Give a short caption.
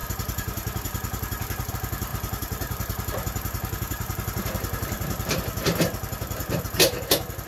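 Small gasoline engine of a Woodland Mills bandsaw sawmill idling steadily, with several sharp clunks and knocks as a log is rolled and set on the mill's steel bed.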